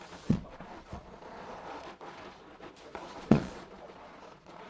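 Lib Tech TRS snowboard, ridden in bindings, thumping down onto a carpeted floor twice, about half a second and three and a half seconds in, as the board is flexed, with a lighter knock just after the first thump.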